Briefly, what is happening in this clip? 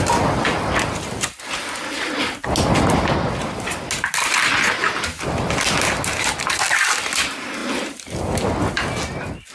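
Camping cookset pots, lids and a folding spork being handled, with irregular clinks, knocks and scrapes as food is scraped from a bowl into a pot.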